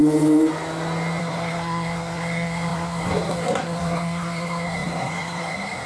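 Dual-action orbital sander running on a plastic car spoiler with a loud, steady hum. About half a second in it is lifted off the panel and runs free, quieter and slightly higher in pitch, with a few faint handling clicks in the middle.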